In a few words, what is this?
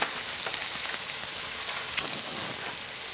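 flambé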